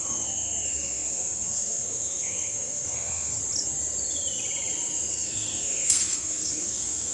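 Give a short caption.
Steady, high-pitched insect drone.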